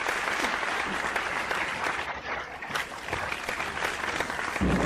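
Audience applauding, many hands clapping steadily. A low rumble comes in near the end.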